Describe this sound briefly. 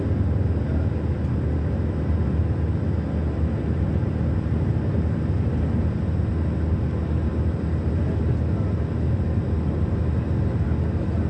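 Steady low rumble of road and engine noise from a car travelling at highway speed, heard from inside the car.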